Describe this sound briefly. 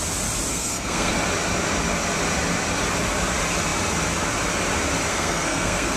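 Paint spray booth's ventilation running.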